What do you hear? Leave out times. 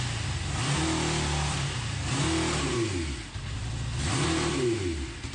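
Suzuki GS650 four-cylinder motorcycle engine being revved over and over with throttle blips, its pitch climbing and falling back each time.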